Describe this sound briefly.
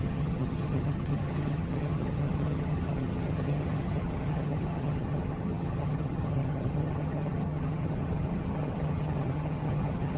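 Haval Jolion on the move, heard from inside the cabin: a steady low road and engine rumble.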